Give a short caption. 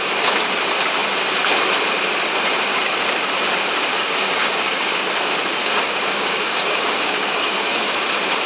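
Airbus A380 cabin noise while the airliner taxis: a steady, even rush from the engines at low thrust and the cabin air, with a few light clicks and knocks scattered through.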